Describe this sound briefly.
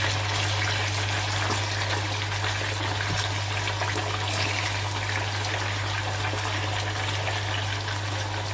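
Chicken pieces frying in hot olive oil in a pan, a steady sizzle full of small crackles and pops. A low steady hum runs underneath.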